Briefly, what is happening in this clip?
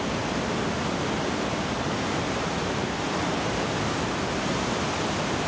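Pacific Ocean surf breaking over rocks and washing up a sandy cove.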